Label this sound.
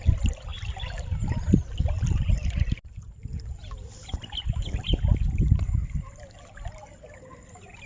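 water trickle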